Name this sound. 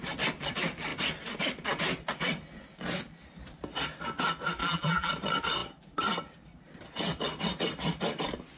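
hoof rasp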